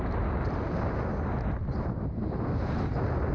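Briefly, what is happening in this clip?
Wind buffeting the microphone, with the loud, steady rumble of a mountain bike riding over rough trail and a few sharp knocks.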